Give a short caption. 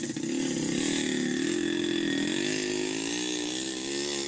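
Small motorbike engine running hard under a heavy load of logs.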